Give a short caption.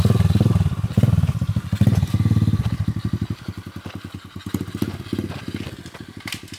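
Beretta 125 cc mini cross pit bike's single-cylinder engine revving as the bike rides off. It grows fainter as the bike moves away.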